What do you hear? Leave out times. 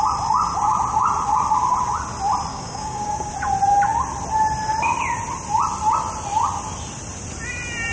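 Birds calling in repeated phrases.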